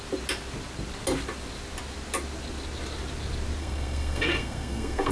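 An Allen key working a hex screw loose on the end cheek of a Marshall JMP-1 preamp's metal case: several sharp metal clicks about a second apart, over a low steady hum.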